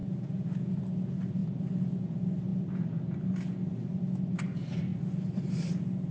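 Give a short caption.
Steady low hum of room tone from an open microphone, with a few faint clicks and scrapes.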